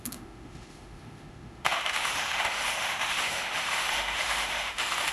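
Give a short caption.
Stainless steel hand coffee grinder being handled: clicks and rattles, with coffee beans poured into its hopper rattling against the metal.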